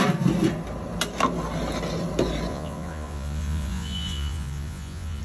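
A metal ladle knocks and scrapes against a large aluminium cooking pot while stirring a wet chicken masala. There are several sharp clinks in the first second and a half and one more a little later, over a steady low rumble.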